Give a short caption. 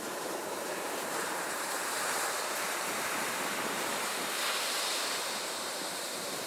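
Ocean surf breaking and washing up the beach, with wind on the microphone.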